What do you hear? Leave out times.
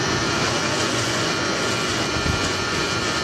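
Cordless electric beard trimmer running steadily as it trims a man's beard along the jaw and neck, a constant even hum with no stops.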